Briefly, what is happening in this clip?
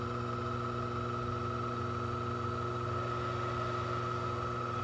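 Sherline CNC chucker lathe running a turning program: the spindle motor and stepper-driven axes give a steady hum with a high whine while the tool cuts a small part.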